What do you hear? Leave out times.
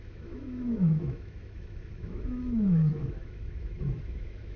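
Male lion roaring.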